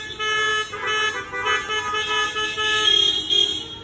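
Several car horns honking at once at different pitches, in short repeated toots, as applause from a parked audience.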